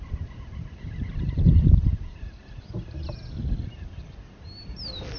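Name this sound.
wind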